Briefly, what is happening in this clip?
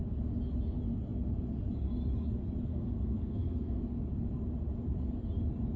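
Steady low rumble of an electric suburban train running along the line, heard from inside the carriage.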